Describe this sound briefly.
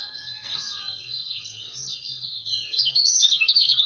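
Male lemon-bellied white-eye (kecial kuning) chirping fast strings of high, quickly falling notes.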